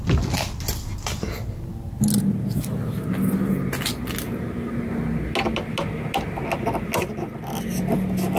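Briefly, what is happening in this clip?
Scattered clicks, taps and scrapes of hand tools on plastic door trim and metal, as a screwdriver and a plastic pry tool work at the trim around an Audi S3's rear door window.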